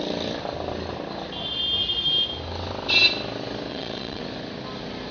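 Two short high-pitched beeping tones, one lasting about a second starting one and a half seconds in and a louder, briefer one just after the middle, over a steady background hum.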